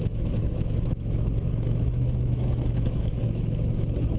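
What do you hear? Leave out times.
Ford Raptor pickup's engine running while driving on a dirt road, heard from inside the cab.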